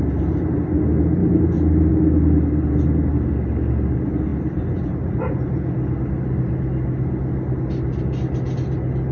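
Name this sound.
dog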